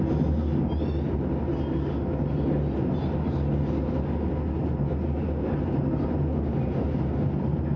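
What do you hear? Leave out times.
Electric tram running along a city street, heard from inside the car: a steady rumble with low motor tones.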